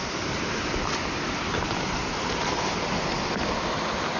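Steady rush of flowing water below a dam, with a few faint clicks.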